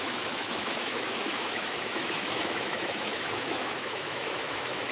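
Shallow rocky creek running over boulders in small cascades, a steady rushing and splashing of water.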